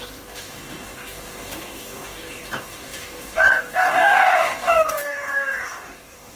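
A rooster crowing once, about three and a half seconds in: a few short notes, then a long held note that slides down at the end. Faint clicks of dishes being handled come before it.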